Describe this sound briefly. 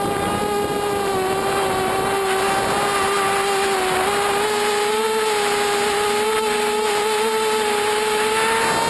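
FPV mini quadcopter's brushless motors and propellers whining steadily, picked up by the onboard camera, with a constant rush of air.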